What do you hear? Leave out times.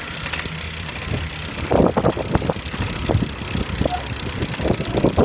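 A bicycle ridden along an asphalt path: a steady rumble of tyres on the road surface, with constant small rattles and knocks from the bike's fittings.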